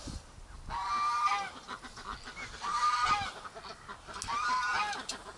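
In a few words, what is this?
goose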